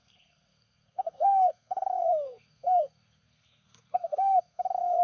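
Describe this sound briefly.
Male spotted dove cooing.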